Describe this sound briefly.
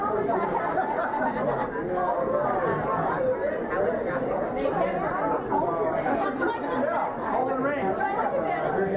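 Crowd chatter in a large room: many people talking at once in overlapping conversations, a steady hubbub.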